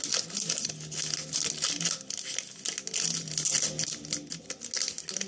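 Foil wrapper of a Pokémon trading card booster pack crinkling and tearing as it is opened by hand. The wrapper gives a dense, irregular run of crackles throughout.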